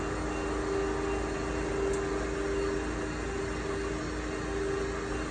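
A motor-driven machine switched on just after the start, running with a steady rushing noise and a hum, and cut off suddenly near the end.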